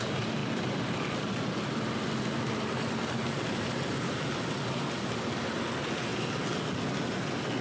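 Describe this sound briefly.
N scale model train rolling past on its track: a steady rumble of small metal wheels on the rails.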